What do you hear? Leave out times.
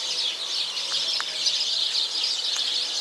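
Outdoor ambience of dense, continuous high-pitched chirping.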